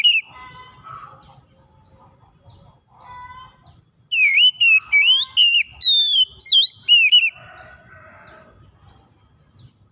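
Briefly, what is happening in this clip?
Oriental magpie-robin singing.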